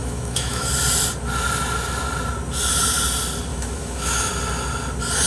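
A man breathing heavily through his nose while chewing a mouthful of noodles, about three long breaths.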